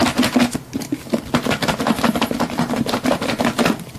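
A lidded plastic kimchi tub being shaken hard by hand, its contents of kimchi, diced onion, egg and flour knocking and rattling inside in quick rhythmic strokes. It is being shaken to mix a kimchi chijimi batter.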